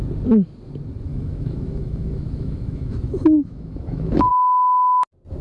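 Low rumble of a scooter riding off, with two brief vocal sounds. Near the end, a steady beep of one pitch lasts just under a second while every other sound drops out: an edited-in censor bleep.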